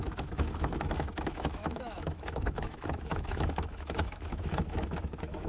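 Wind and water noise aboard a small fishing boat at sea: a steady low rumble with many short crackling splashes and knocks.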